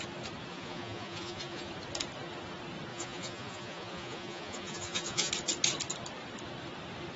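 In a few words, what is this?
toy car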